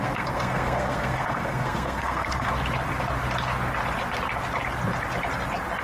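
A Border Collie–Rottweiler cross dog eating from a stainless steel bowl: irregular wet chewing and smacking with many small clicks and ticks, several a second.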